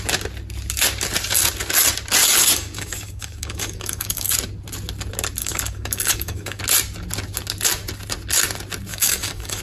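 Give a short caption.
Paper being torn and handled: printed book pages ripped into strips, with rustling and crinkling of paper in bursts.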